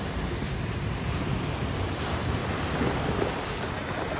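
Water splashing and rushing as a Toyota 4Runner SUV drives through a creek crossing, its tyres ploughing through the water and throwing up spray.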